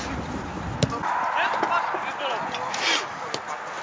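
Sounds of a small-sided football game on artificial turf: faint calls from players and a single sharp knock about a second in, as of a ball being kicked.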